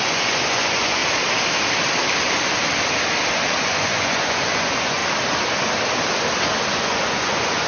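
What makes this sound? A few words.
stream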